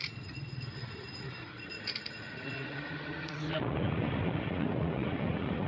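Replacement electric cooling-fan motor of a Honda City radiator/AC fan running on a test hookup, a steady hum with a couple of light clicks. About three seconds in, a loud rush of air from the fan blows across the microphone: the fan is blowing strongly.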